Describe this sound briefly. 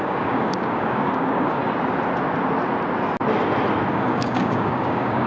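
Steady roar of freeway traffic, with a few faint taps on top.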